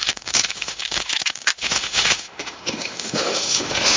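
A cardboard shipping box being opened and unpacked by hand: a quick run of clicks and knocks as the box is handled, then paper packing rustling in the last second or so.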